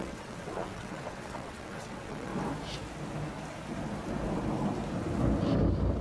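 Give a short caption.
Thunderstorm: steady rain falling, with low thunder rumbling throughout.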